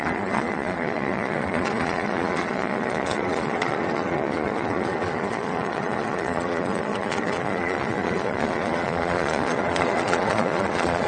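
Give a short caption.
Ride-on 5-inch gauge miniature train running along its track, heard from one of its riding cars: a steady rumble of wheels with scattered clicks over the rail joints.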